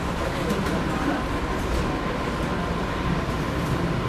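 Steady rumbling background noise, with faint scratches of chalk on a blackboard as lines are drawn.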